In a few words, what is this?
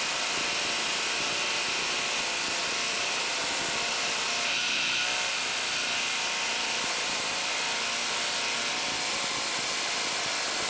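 lawnmower engine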